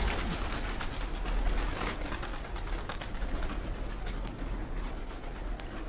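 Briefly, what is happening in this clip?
Domestic pigeons cooing in the loft.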